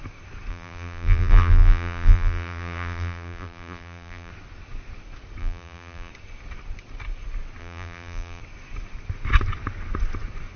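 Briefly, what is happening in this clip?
Mountain bike riding down a rough dirt trail: steady wind rumble on the microphone and tyre and trail noise.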